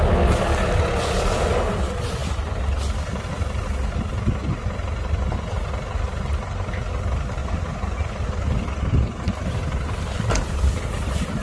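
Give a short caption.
Heavy diesel construction machinery running steadily.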